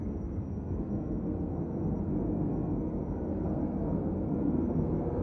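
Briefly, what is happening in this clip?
Light rail car running on the track, heard from inside the car as a steady rumble.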